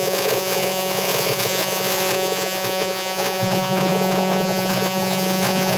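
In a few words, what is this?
earth auger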